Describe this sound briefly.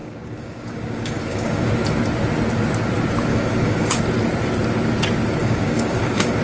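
Eating sounds from someone working through saucy chicken wings.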